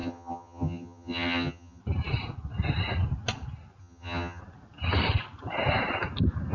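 Cyclist breathing hard while pedalling uphill, heavy breaths in and out about once a second, over a low rumble. A single sharp knock near the end is the loudest sound.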